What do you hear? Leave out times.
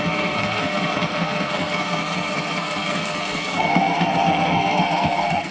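Sailrite sewing machine running steadily, stitching Phifertex mesh panels together.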